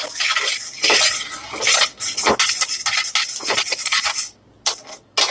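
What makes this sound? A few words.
kitchen tap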